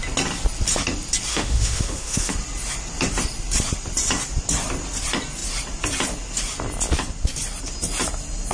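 Spatula scraping and stirring wheat flour as it roasts in ghee in a non-stick kadai: a continuous run of irregular scrapes, several a second. The flour is being dry-roasted until it turns brown.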